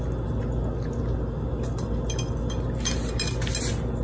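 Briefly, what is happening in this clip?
Three Yorkshire terriers eating from one shared bowl.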